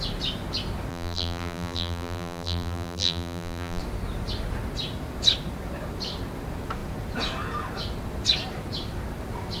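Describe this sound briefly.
Eurasian tree sparrows chirping.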